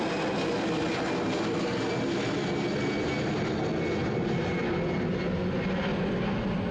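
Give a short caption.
An Airbus A320neo-family jet's engines at climb power as it passes overhead and recedes, loud, with its whine and hum sliding steadily down in pitch.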